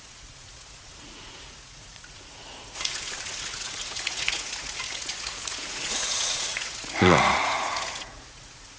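Heavy rain pouring, faint at first and then coming in loudly about two and a half seconds in, full of small pattering ticks. About six and a half seconds in, one brief louder sound with a quickly falling pitch cuts through the rain.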